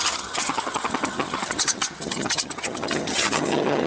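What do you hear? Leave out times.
Pneumatic coil roofing nailer firing nails into asphalt shingles, sharp irregular shots mixed with the rustle and scrape of shingles being handled.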